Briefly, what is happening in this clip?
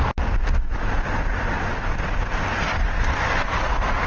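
Strong, gusty wind blowing across the microphone: a loud, deep rumble that swells and eases with each gust.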